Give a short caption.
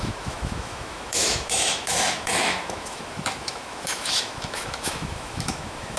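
Irregular sharp metallic clanks and knocks of steel tire pliers being levered and repositioned against a beadlock wheel's rim while the tire bead is pried loose.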